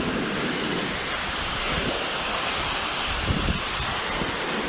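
Waves washing in at an inlet, with wind buffeting the microphone in uneven gusts, strongest a little past the middle.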